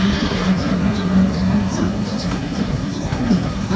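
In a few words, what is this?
diesel locomotive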